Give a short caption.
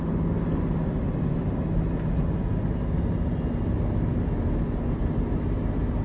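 Pickup truck driving: engine and road noise heard from the vehicle.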